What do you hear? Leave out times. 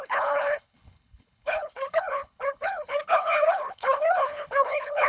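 A pack of six dogs barking together in dense, overlapping calls.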